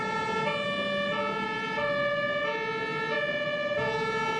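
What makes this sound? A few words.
siren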